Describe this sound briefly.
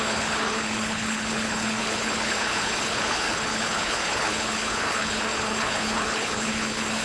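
Electric motor and propeller of a Pelikan Gama 2100 RC electric motor glider, heard from a camera on the airframe.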